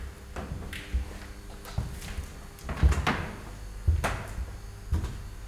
strolling around in an abandoned power station of the former GDR goverment and Stasi hospital. It was a bit spooky to find one voltmeter working, showing full 230V, among dozens broken ones. Police siren suddenly, so I rather stopped recording and went invisible...
(Sony PCM D50, DPA4060)
Berlin, Germany, 30 March 2019, ~14:00